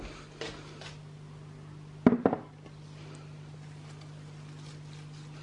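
A glass flower vase being handled on a windowsill: faint handling sounds, then a couple of sharp knocks about two seconds in, over a steady low hum.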